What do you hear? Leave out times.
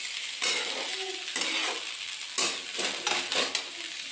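A spatula stirring and scraping rice frying in a metal kadhai over a gas flame, with a steady light sizzle.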